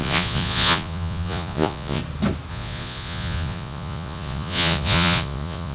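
Polyester loft insulation being torn apart by hand: fluffy fibre rustling and ripping in short bursts, with a longer rip about four and a half seconds in. A low steady hum runs underneath.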